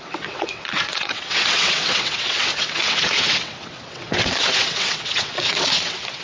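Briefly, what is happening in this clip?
Chainsaw running and cutting wood, its pitch rising and falling as it revs.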